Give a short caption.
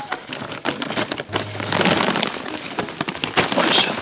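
Cardboard box and heavy kraft-paper charcoal sack rustling and crinkling as the box is pulled off the sack and the sack's top is opened by hand.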